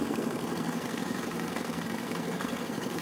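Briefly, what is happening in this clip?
An engine running steadily with a fast, even chugging, the kind of engine that drives a clay brick-making machine.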